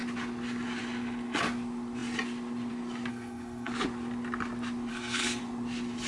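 A flat cardboard mailer being torn open by hand: a sharp snap about one and a half seconds in, then smaller clicks and bursts of cardboard rustling and tearing. A steady low hum runs underneath.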